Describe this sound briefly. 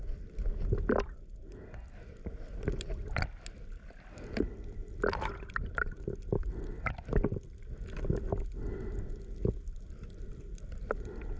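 Underwater sound picked up by a camera in the water.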